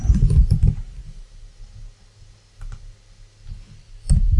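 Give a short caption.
Computer keyboard typing in three spells of rapid keystrokes.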